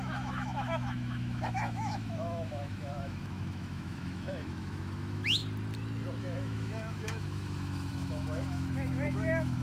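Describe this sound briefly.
Truck engine running under load as it tows a dragster out of a muddy ditch on a strap.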